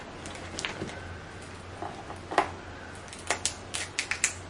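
Boiled crawfish shell being cracked and peeled apart by hand: scattered small cracks and clicks, with a quick run of about five near the end.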